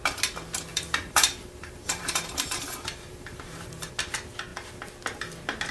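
Steel T-handle Allen wrench and bolt clicking and scraping against the billet aluminium radiator guard and frame while the bolt is fished into its hole: light, irregular metal taps, several a second.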